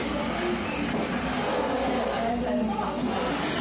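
Indistinct voices of several people talking in the background of a room, with a brief hiss near the end.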